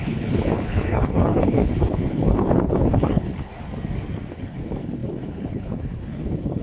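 Street traffic: a bus passes close by, its engine and tyre rumble loudest for the first three seconds or so, then fading into the lower steady rumble of passing cars.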